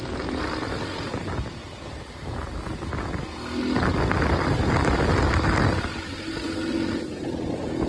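Italika quad bike's engine running while riding, louder for about two seconds near the middle.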